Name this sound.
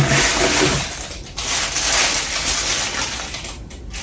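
juicer parts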